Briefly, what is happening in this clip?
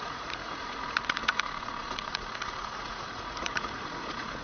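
Enduro motorcycle engine running steadily as the bike rides.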